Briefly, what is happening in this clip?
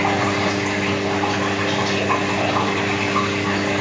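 Aquarium water circulating and splashing steadily from the tank's filter, with a steady low hum from the pump motor.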